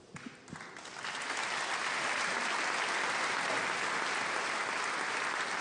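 Theatre audience applauding: a few scattered claps at first, then full applause that builds after about a second and holds steady.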